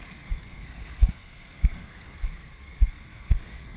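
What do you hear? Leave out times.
Wind rumbling on the microphone.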